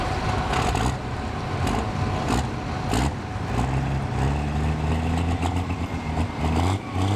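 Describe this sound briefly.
Turbo-diesel Dodge Ram pulling truck under full load as it drags a weight sled.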